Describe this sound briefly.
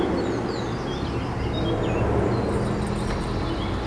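Small birds chirping in short, scattered high notes over a steady low background rumble.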